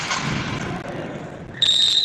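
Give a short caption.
Indoor futsal play: ball thuds and kicks on the court, with short high squeaks.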